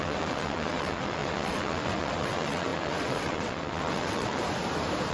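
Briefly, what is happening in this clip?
Steady rushing of river water pouring over a low dam and through shallow rapids.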